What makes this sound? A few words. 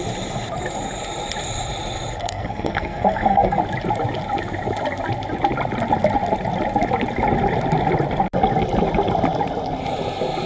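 underwater ambience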